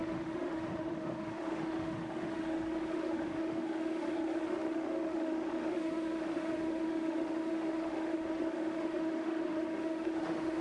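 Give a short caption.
Steady, loud hum of the BC Ferries vessel MV Salish Eagle's shipboard machinery: a constant drone with one strong mid-pitched tone and a fainter tone above it.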